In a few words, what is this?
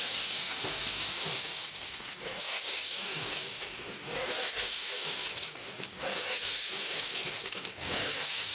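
packing machine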